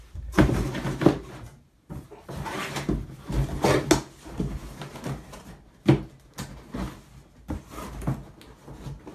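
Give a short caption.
Plastic packing bags and foam sheets rustling as they are pushed into a cardboard box, with scrapes and knocks of the cardboard as the box is closed and handled.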